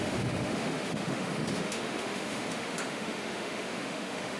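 Air handler running on its replacement ECM variable-speed blower motor, heard as a steady airy hiss; the motor itself is so quiet that it is hard to tell it is running. A low rumble fills the first two seconds, and a few light clicks come around the middle.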